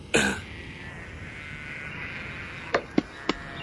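A man's single short throaty vocal sound, like a brief cough or grunt, about a third of a second in, followed by three faint sharp clicks near the end.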